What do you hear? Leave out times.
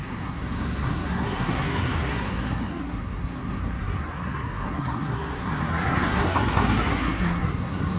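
Road traffic going by: several motor vehicles pass one after another over a steady street rumble, each swelling and fading.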